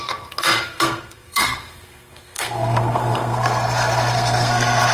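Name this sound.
drill press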